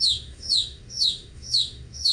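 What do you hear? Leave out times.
A domestic chicken chick peeping over and over in distress while held in a constricting king snake's coils.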